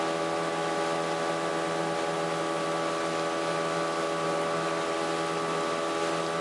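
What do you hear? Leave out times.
Brand-new Parsun 15 hp outboard motor running steadily at constant speed, driving a small boat across open water. Wind buffets the microphone.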